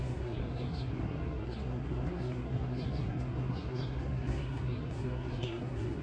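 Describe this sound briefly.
Young chicks peeping: short, high cheeps scattered throughout, over a steady low electrical hum.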